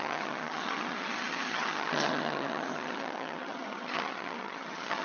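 Ice hockey play in a large arena hall: a steady wash of skates on ice and hall noise, with sharp stick-on-puck clacks about two seconds in and twice more near the end.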